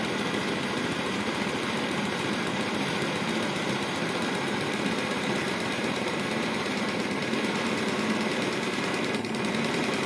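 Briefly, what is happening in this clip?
Steady hiss of the alcohol burner heating a small model alpha-type Stirling engine.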